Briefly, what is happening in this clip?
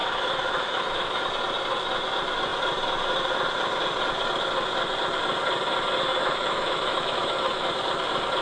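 An RC hook-lift truck runs with a steady, even mechanical sound that does not change in level or pitch.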